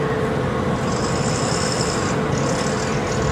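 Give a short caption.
Steady, traffic-like mechanical rumble with a constant hum.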